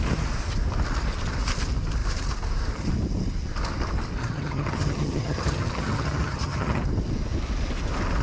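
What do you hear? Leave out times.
Wind rushing over the microphone of a mountain biker's riding camera, a loud, steady rumble that swells and dips, with a few brief knocks and rattles from the bike.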